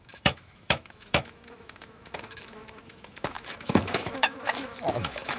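Campfire crackling with irregular sharp pops over a faint steady buzz. A cough comes at the very end.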